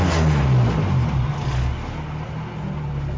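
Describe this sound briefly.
Honda race car's four-cylinder engine revving while the car stands still, heard from inside the cabin.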